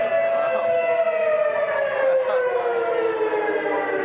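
A loud, long siren-like tone with many overtones, sliding slowly down in pitch across the whole stretch, with faint crowd chatter under it.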